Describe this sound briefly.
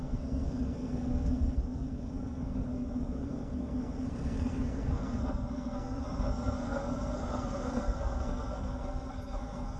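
Wind rumbling on the microphone and road noise from a camera-mounted ride along a wet lane.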